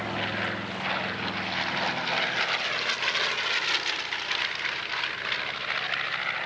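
A B-25 Mitchell bomber's twin Wright R-2600 Cyclone radial engines and propellers running at high power in a low, close flypast, a loud, steady drone.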